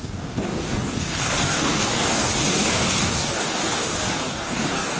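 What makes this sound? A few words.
wind and waves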